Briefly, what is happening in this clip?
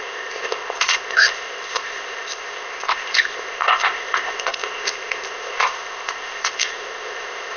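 Scattered knocks, clicks and rustles of plastic containers and packages being handled as baking ingredients are taken from a pantry.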